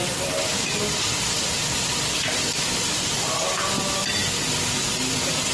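Chicken pieces, broccoli and long beans frying in oil in a nonstick pot, a steady sizzle with a few short, sharp clicks scattered through it.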